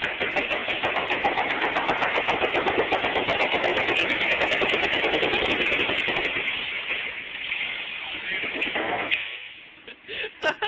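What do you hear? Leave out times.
Large bubble wrap popping under a forklift's tyres.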